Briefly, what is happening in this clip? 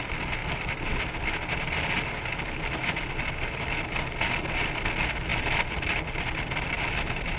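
Steady wind and road noise from a Honda Gold Wing motorcycle and its trailer at highway speed, with wind buffeting the trailer-mounted camera's microphone.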